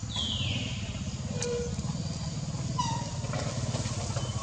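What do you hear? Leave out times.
A motor vehicle engine, likely a motorbike, running steadily in the background as a low, even pulsing.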